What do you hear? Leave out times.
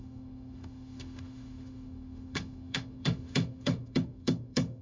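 Hammer nailing sheet-metal flashing up overhead.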